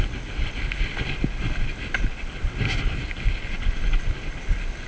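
Mountain bike riding a bumpy dirt trail, with tyre rumble and a few sharp knocks and rattles from the bike over bumps, plus wind buffeting the microphone.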